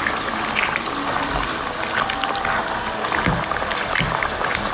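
Chicken and tomatoes simmering in watery gravy in a pan, with a spatula squishing and mashing the softened tomatoes. There are a few light clicks of the spatula against the pan.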